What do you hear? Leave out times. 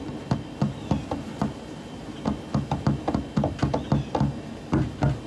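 Fingers tapping on a tabletop.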